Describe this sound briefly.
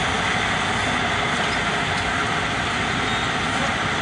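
Semi truck cab while driving: steady engine and road noise.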